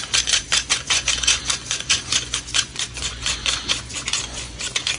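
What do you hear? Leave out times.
Small phone clamp's adjustment knob being turned by hand, the jaw moving along its threaded rod with small plastic-and-metal clicks.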